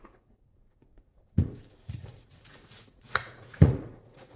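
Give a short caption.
Sand-casting mold halves being knocked and pulled apart, with packed sand crumbling and scraping.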